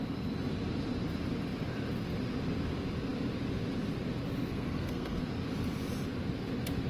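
Steady low rumble of HVAC air-handling equipment running, with a couple of faint clicks from wire connectors being handled.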